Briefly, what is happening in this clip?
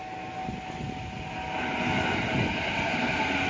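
Sanyo 6000-series electric train pulling into a station and braking, the wheels rumbling on the rails while the traction motors whine in a tone that falls steadily in pitch as the train slows.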